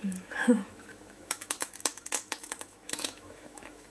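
A quick run of about a dozen wet clicks and crackles as meat is sucked and bitten from the shell of a raw fish-sauce-pickled blue swimming crab leg held at the mouth, lasting about two seconds. Two short hums come just before.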